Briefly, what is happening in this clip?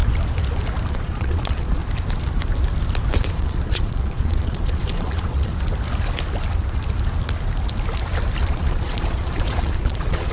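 Fire crackling.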